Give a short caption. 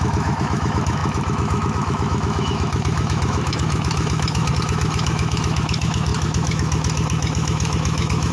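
Petter-type single-cylinder diesel engine running steadily at a constant speed, driving a tubewell pump.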